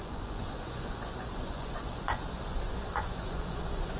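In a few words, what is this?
insects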